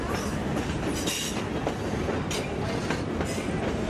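Passenger train car rolling along the track, heard from aboard: a steady rumble from the wheels with irregular sharp clicks and clacks.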